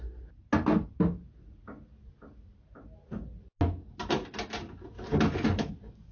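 Drawer of a metal tool chest being worked: a run of sliding and clattering knocks as it is pulled and pushed, after a few short clicks and knocks about a second in.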